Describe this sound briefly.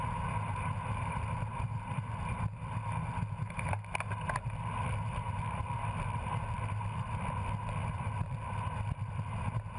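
Wind rushing over a bicycle-mounted camera's microphone while riding at about 23 mph, with a steady low rumble of tyres on asphalt. A few brief knocks break in.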